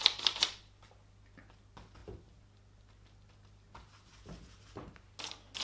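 Oil-paint brush scratching and dabbing on paper: a quick run of short scratchy strokes at the start, then a few more strokes later on.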